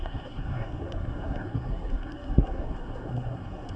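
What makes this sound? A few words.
scuba bubbles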